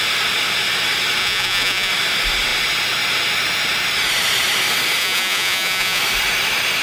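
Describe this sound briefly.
Small handheld torch flame hissing steadily while it heats a bead of solder on a paperclip tip and a jump ring.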